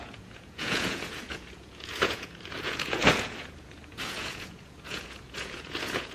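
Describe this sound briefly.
Clear plastic bags packed with yarn hanks crinkling and rustling as they are lifted out of a cardboard box and handled, in irregular bursts with a few sharper, louder crackles.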